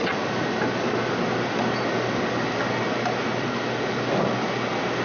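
Steady industrial machinery noise with a constant low hum, broken by a few sharp knocks and clanks.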